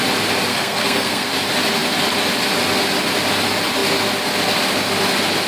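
Semi-automatic glass bottle washing machine running steadily: a low motor hum under an even hiss.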